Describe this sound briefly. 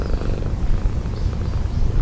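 A cat purring deeply while being stroked, close to the microphone; the rumble swells and fades with each breath.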